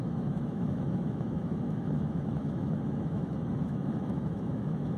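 Steady low engine hum and rumble of an Airbus A320 heard inside the cabin as it moves along the taxiway, even in level throughout.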